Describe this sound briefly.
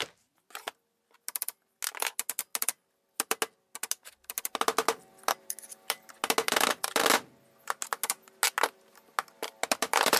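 Clanks, scrapes and rattles of hand tools and metal parts as the wire brush wheel and arbor hardware are worked off the shaft of a 1930s Sioux bench grinder.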